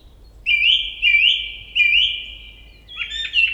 Sound effects > Animals
Beautiful birdsong 3
ambience, background, birds, birdsong, calm, environmental, European-forest, field-recording, forest, natural, nature, outdoor, peaceful, Poland, rural, singing, soundscape